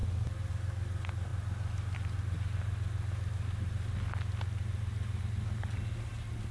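Diesel freight locomotives running with a steady low rumble, with a few light clicks over it.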